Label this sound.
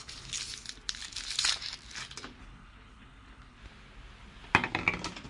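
plastic wrapper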